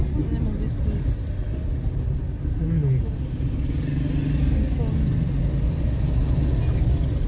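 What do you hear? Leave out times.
Car driving through city traffic, heard from inside the cabin: a steady low engine and road rumble, with indistinct voices on top.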